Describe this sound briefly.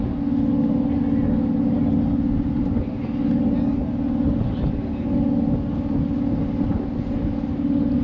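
Engine of a river passenger vessel running steadily while under way, a constant hum over a low rumble.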